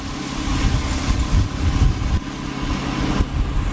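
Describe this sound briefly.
Large Caterpillar crawler bulldozer's diesel engine running steadily with a strong hiss over a low hum.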